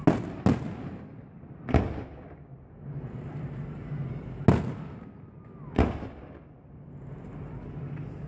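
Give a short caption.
Aerial fireworks display: about a dozen sharp bangs of bursting shells at irregular intervals, some in quick pairs, over a steady background of noise.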